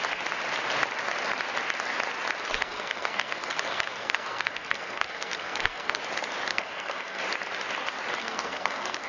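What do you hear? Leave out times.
Audience applauding.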